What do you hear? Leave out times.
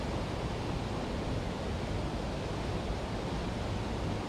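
Fast water of a mountain stream rushing, a loud, steady, unbroken noise.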